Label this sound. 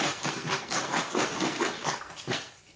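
shaken jug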